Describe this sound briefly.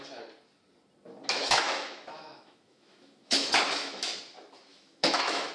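Foosball table in fast play: sharp clacks of the plastic players striking the ball and the rods knocking against the table frame, in irregular clusters of a few strikes with short quiet gaps between.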